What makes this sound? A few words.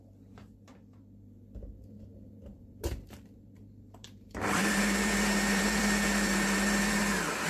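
blender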